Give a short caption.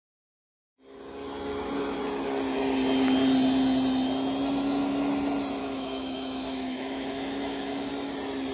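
Handheld motorised rotary brush running steadily with a held motor hum as its bristle drum spins against artificial turf, brushing up the matted pile.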